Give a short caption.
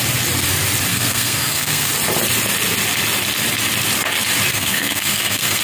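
Potato and gourd pieces sizzling in hot oil in an iron wok, with a few sharp clicks of a metal spatula against the pan.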